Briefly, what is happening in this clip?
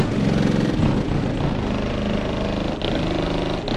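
Indistinct voices over a steady low hum, with occasional clicks.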